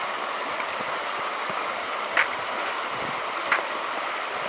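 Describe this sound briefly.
The Kananaskis River running shallow over rocks and boulders: a steady rushing of water. Scattered sharp ticks come irregularly throughout.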